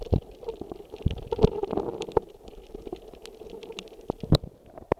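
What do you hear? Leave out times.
Muffled underwater sound picked up by a submerged camera: a steady murmur of water studded with many sharp clicks and crackles, with louder rumbling stretches.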